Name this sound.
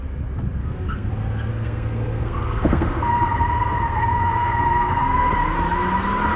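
car skid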